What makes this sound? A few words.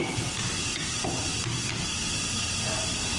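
clamp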